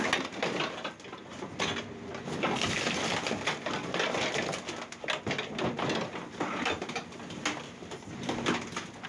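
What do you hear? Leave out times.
Garbage truck's compactor crushing metal-framed chairs with wooden seats in the hopper: continuous cracking, creaking and snapping of bending metal and breaking wood, over a steady low hum.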